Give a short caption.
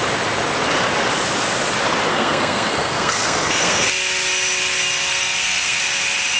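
Loud, steady industrial machinery noise in an automated warehouse.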